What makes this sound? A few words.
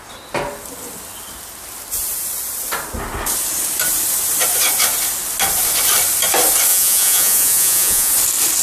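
sizzling steak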